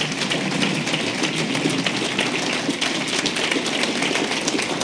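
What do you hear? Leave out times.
Audience clapping in a standing ovation.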